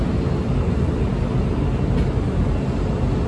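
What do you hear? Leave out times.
Steady running noise of a Guangzhou Metro Line 22 train at speed, an even low rumble and rush as heard inside the car.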